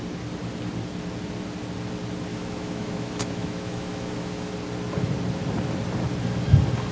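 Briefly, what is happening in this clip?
Steady hiss with a low electrical hum: the background noise of the recording while nothing else sounds.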